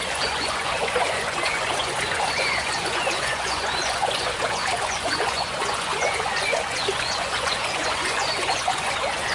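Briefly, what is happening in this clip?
Running water, like a stream trickling and gurgling steadily.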